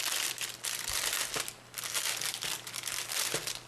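A clear plastic bag of craft embellishments crinkling as it is handled, in irregular bursts with a short pause just before two seconds in and a sharp crackle a little after three seconds.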